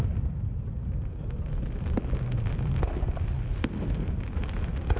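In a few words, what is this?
fireworks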